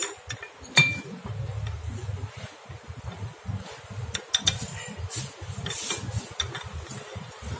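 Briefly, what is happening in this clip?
Irregular metal clinks and knocks from a tyre hot-patch vulcanizing press as its steel screw clamp and round heating plate are fitted and tightened down on a patch over the tyre sidewall.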